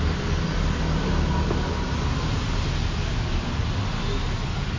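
Steady roadside traffic noise: a continuous low rumble of passing vehicles.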